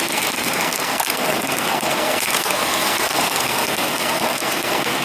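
Steady hiss with a few sharp metallic clicks of a socket wrench on the bolts of a battery module stack, one about a second in and a pair a little past the middle.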